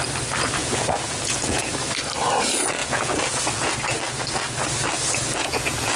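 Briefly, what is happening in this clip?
Close-miked eating of jjajangmyeon, black-bean-sauce noodles.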